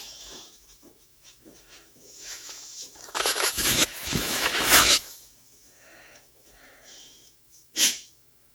Sound effects > Animals
ANMLDog Dog Whimpering, Sneeze at End Nicholas Judy DC01
A dog whimpering, followed by a sneeze at the end. Performed by Jasper, the Judy family's dog.